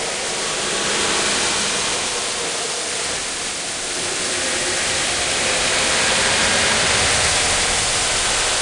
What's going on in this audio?
spooky leaves and wind
Creepy sound of leaves rustling in the wind. processed to be unnatural sounding
blowing, branches, breeze, forest, gale, gust, howl, leaf, leaves, nature, rustle, rustling, spooky, storm, tree, trees, wind, windy